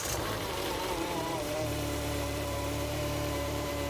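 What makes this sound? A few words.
car engine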